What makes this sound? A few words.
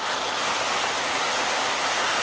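rain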